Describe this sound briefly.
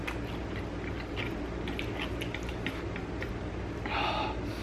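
Close-miked eating: a man chewing chewy spicy noodles.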